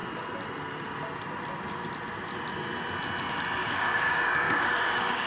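N gauge model trains running on the layout: a steady electric motor whine and hiss with irregular clicking of wheels over the track. It grows louder from about three seconds in as a model Virgin Pendolino passes close, then cuts off abruptly near the end.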